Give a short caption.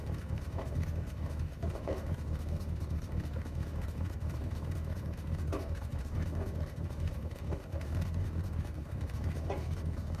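1966 Plymouth Barracuda's 318 V8 with a two-barrel carburettor idling steadily as it warms up after a cold start. Occasional light ticks sound over the idle.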